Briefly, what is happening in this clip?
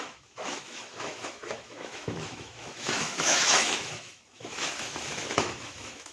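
Clear plastic stretch wrap being pulled and torn off a cardboard parcel, crinkling and rustling in irregular bursts.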